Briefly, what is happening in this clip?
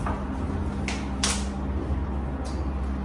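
A few light clicks and knocks of a plastic food container and a plastic bottle being handled at a kitchen stove.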